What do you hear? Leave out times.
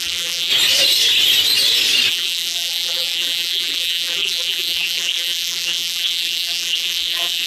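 A large flock of exhibition budgerigars chattering together: a dense, unbroken wash of warbling and chirping.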